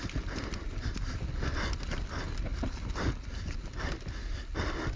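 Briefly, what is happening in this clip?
A person breathing hard in uneven gasps, with a steady low rumble underneath.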